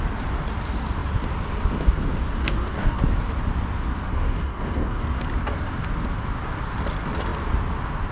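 Bicycle riding along: a steady rumble of rolling and wind noise with scattered light rattles and clicks.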